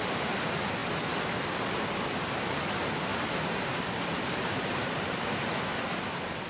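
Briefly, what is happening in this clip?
Skoltefossen waterfall and rapids on the Neiden river: loud whitewater rushing steadily over rock.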